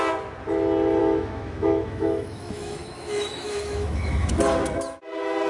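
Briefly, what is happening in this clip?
Full-size diesel locomotive horns: a run of short and medium blasts.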